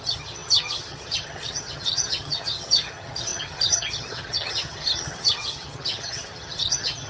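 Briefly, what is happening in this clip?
Birds chirping.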